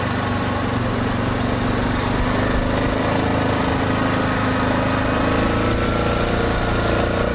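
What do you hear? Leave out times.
ATV engine running steadily at cruising speed, with tyres rolling on a gravel road.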